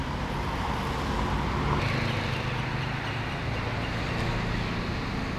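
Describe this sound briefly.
Steady rumble and hiss of road traffic.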